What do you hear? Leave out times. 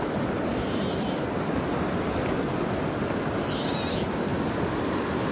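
Fast river water rushing steadily over choppy riffles.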